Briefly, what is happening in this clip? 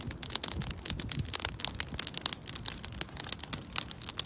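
Wood campfire crackling, with many irregular sharp snaps and pops.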